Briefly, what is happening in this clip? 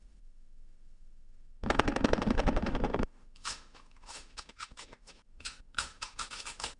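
Hot Doritos coated in cheese sauce being bitten and chewed.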